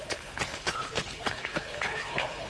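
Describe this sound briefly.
Running footsteps on wet tarmac: a runner's footfalls as he passes close by and moves away, heard as a string of sharp, irregular clicks, with people talking quietly in the background.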